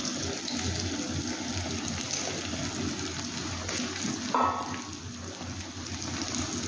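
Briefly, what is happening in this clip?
Eggs and tomatoes frying in hot oil in a nonstick pan: a steady sizzle.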